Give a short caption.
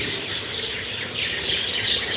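A flock of budgerigars chirping continuously in a dense chorus, with wings flapping as birds land on and leave the feeder.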